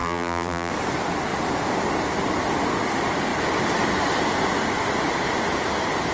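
Steady sea-shore noise: small waves washing onto a sandy beach, mixed with wind on the microphone.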